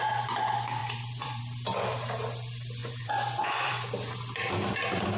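Chopped onion sizzling as it fries in hot olive oil and garlic in an aluminium pressure cooker, stirred with a wooden spoon that scrapes and knocks against the pot a few times.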